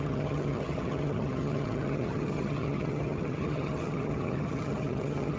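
Steady running noise of a moving passenger train heard from an open carriage window: rumble of the train underway with wind rushing over the microphone, over a steady low hum and a fainter higher whine.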